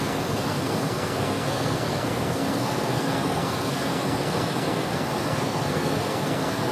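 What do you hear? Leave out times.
Steady distant rumble of airport engine noise from taxiing jets and apron traffic, even and low, with no distinct events.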